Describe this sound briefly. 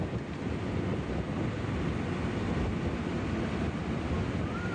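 Steady rumble of a moving vehicle heard from inside through an open window: road and engine noise mixed with wind buffeting the microphone.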